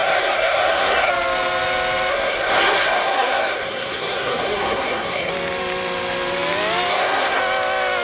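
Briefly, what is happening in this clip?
QAV250 FPV quadcopter's brushless motors and propellers, on a 4S battery, whining throughout, heard close from on board.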